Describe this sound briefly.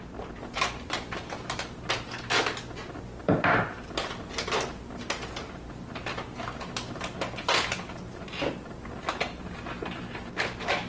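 Handling noises as a new laptop hard drive is taken out of its anti-static bag: scattered light clicks and crinkles.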